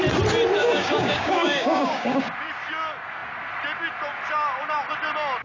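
Football match sound from a television: a commentator and shouting stadium crowd, many voices rising and falling in pitch. It cuts off suddenly near the end, followed by a short burst of noise.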